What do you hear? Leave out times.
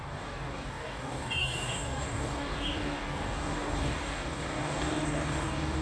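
Road traffic noise.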